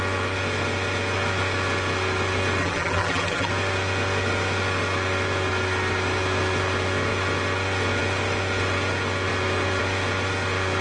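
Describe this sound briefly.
Small petrol lawn mower engine running steadily at a constant high speed on a test rig.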